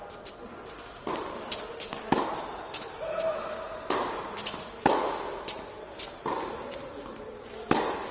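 Tennis rally: racket strikes and ball bounces about once a second, echoing around an indoor tennis hall. The loudest is a stroke close by, about seven and a half seconds in.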